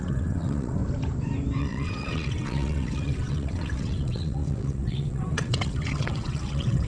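Floodwater lapping and trickling over a steady low rumble, with a few sharp clicks about five and a half seconds in.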